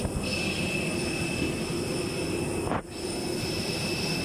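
Steady airliner cabin noise: a constant rumble and rush with a few high, even tones over it. It dips briefly about three seconds in.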